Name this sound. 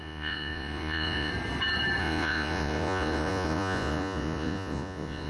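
passenger train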